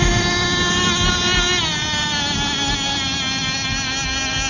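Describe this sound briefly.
SuperVee 27 RC speedboat's small glow-plug engine running at high revs, a high whine that wavers in pitch.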